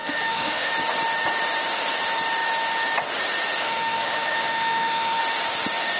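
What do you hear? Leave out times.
Strong storm wind rushing steadily over an outdoor security camera's microphone, with a faint steady whine underneath.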